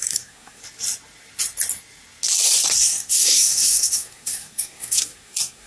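Plastic shampoo sachets crinkling and rustling as they are handled, in short scattered bursts with two longer stretches about two and a half and three and a half seconds in, and a sharp click near the end.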